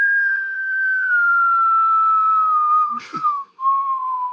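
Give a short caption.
A person whistling one long, slowly falling tone, the descending 'whistling airplane' that goes with a finger gliding in to land on a baby's nose.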